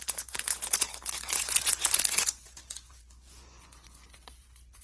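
A packet of book stickers crinkling and rustling as it is handled, dense for about two and a half seconds, then dropping to a few faint clicks.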